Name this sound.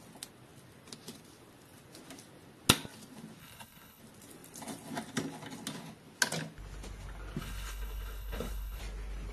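tools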